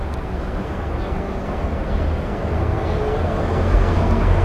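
Street traffic: a steady low rumble of passing vehicles, growing louder near the end as a vehicle comes closer.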